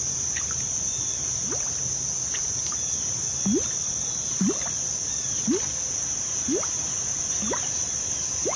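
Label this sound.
fishing lure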